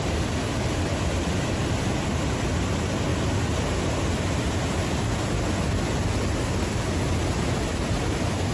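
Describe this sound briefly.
Seasonal spillway waterfalls pouring and cascading over sandstone ledges.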